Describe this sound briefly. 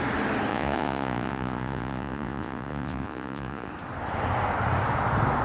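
Road traffic on a town street.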